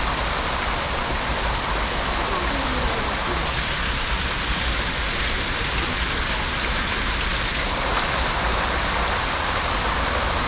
essen, hohe domkirche, fountain
Nahe der Domkirche. Die Kaskade eines Brunnens auf drei Ebenen. Im Hintergrund die Geräusche eines Kindes das Verstecken mit seinem, Vater spielt.
A cascade of a 3 level fountain close to the church. In the distance a child playing hide and seek with his father. Recorded on a slight windy day in the early afternoon.
Projekt - Stadtklang//: Hörorte - topographic field recordings and social ambiences
Essen, Germany, 31 May 2011